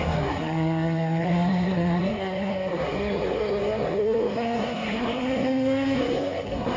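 Mini Miglia race car's 1460cc four-cylinder engine with a KAD 16-valve head, heard from inside the cabin under full acceleration. The revs climb slowly and steadily, dip briefly near the end, then climb again.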